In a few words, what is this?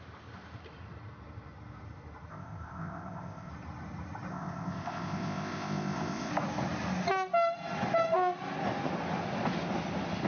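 freight train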